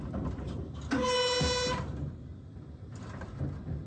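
Metro train's horn sounded once, a single high-pitched blast of under a second about a second in, over the steady low rumble of the train running on the track. It is the driver's warning signal to people on the platform that the train will pass through the station without stopping.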